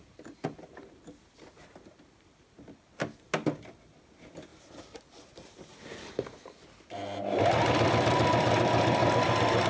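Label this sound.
sewing machine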